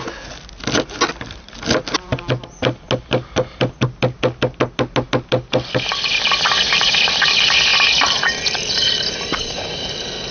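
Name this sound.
frying food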